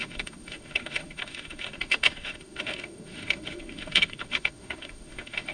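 Irregular light metallic clicks and ticks as a nut is spun by hand onto a bolt on a steel top-box mounting plate, several a second, with a few sharper clicks now and then.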